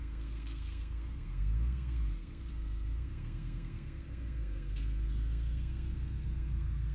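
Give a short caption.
A steady low mechanical hum.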